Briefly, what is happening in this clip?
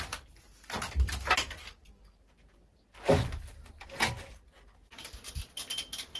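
Reed matting rustling and clattering against wooden roof beams as it is unrolled and pushed into place. Irregular knocks and rattles.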